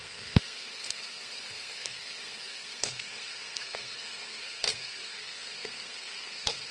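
Wetterlings Bushman axe striking thin branches: about five sharp knocks, the first the loudest, spaced a second or two apart. Under them runs the steady rush of a stream.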